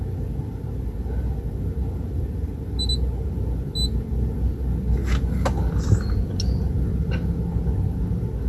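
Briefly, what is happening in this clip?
Hummer H3 engine idling with a steady low rumble.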